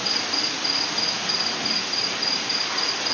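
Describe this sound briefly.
Crickets chirping steadily in an even, high-pitched pulse.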